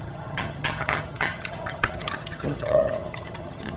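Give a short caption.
An animal moving about at a plastic tub: a string of light clicks and knocks.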